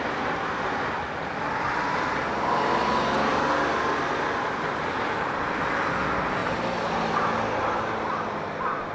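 Tsurumi Line 205 series electric train running on away along the track, a steady rumble of wheel and traffic-like noise, with a faint thin high whine about one and a half to three and a half seconds in. A few short high chirps come near the end.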